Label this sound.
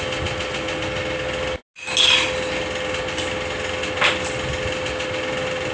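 jewellery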